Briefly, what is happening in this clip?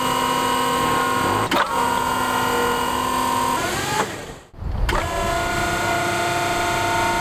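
A 36-volt electric forklift's hydraulic pump motor runs with a steady whine while the carton clamp arms are worked open.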